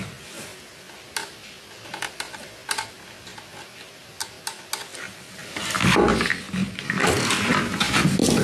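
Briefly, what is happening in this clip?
Plastic housing and parts of an opened electric fan heater being handled.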